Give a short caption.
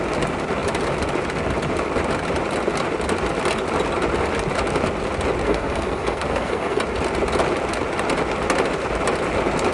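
Heavy storm rain falling steadily: a dense, even rush of drops that never lets up.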